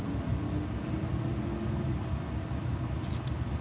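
Steady low vehicle rumble heard from inside a truck cab.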